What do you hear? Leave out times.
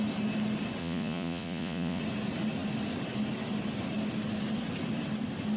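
Steady rushing noise of heavy rain and floodwater.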